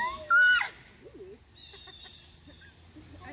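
A girl's short, high-pitched squeal, swooping up and down in pitch, in the first second, followed by faint children's voices near the end.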